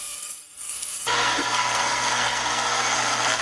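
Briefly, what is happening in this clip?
Mini metal lathe running with a steady motor whine while a brass part is cut and parted off.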